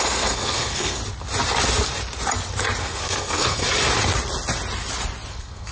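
Plastic bubble wrap rustling and crinkling as it is pulled off a boxed item by hand, with scattered sharp crackles; it dies down near the end.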